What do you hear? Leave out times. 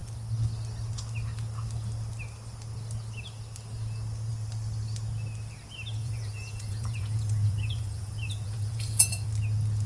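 Small animals calling in many short, high chirps, scattered irregularly over a steady low hum.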